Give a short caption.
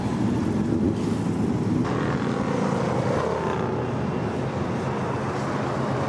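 Engines of a large convoy of motorcycles riding past, a steady mixed drone.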